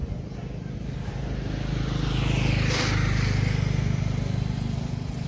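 A motor vehicle passing by: its engine hum grows louder to a peak about two and a half seconds in, then fades away.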